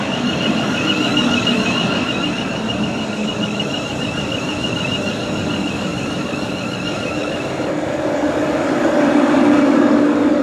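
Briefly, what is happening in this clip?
London Northwestern Railway Class 350 electric multiple unit moving slowly past at close range, its wheels and motors giving a steady high whine over the running noise.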